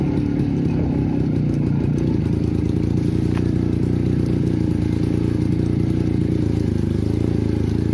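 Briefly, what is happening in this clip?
A 50-year-old Jawa motorcycle's engine running steadily while the bike is ridden over a rough dirt trail, with some clatter from the bike on the bumps.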